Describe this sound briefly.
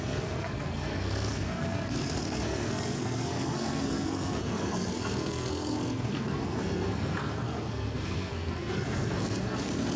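Several riding lawn tractor engines running at once, their pitches shifting up and down as they rev.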